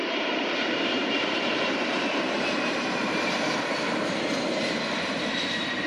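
Boeing 747 freighter's jet engines at takeoff power during the climb-out: a steady, loud rush of engine noise with a thin whine that slowly falls in pitch.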